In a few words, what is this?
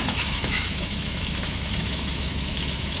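frying pan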